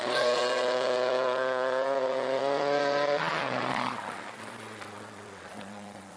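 Rally car engine held at high revs as the car passes close at speed. The pitch drops sharply about three seconds in as it goes by, and the sound fades away within the next second. A faint low steady drone remains after it.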